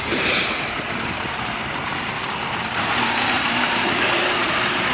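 Model locomotive running on the layout track after its throttle is raised, a steady running noise with a faint motor hum that comes in about three seconds in. A short hiss sounds near the start.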